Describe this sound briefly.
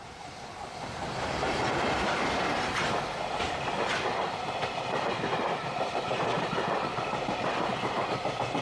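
JR Freight container train passing close by.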